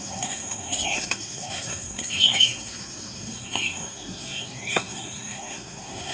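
Outdoor yard ambience: a steady high insect trill, short bird chirps about once a second, and a few light clicks.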